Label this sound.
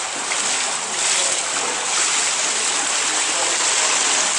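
pool water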